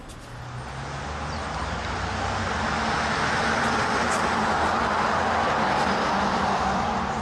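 A motor vehicle passing along the street. Its noise swells to a peak around the middle, fades near the end, and runs over a steady low engine hum.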